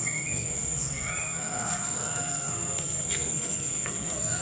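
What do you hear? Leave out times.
Steady high-pitched drone of insects in the background.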